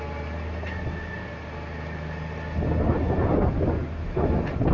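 Wind buffeting the microphone in loud irregular gusts from about three seconds in, over a steady low hum.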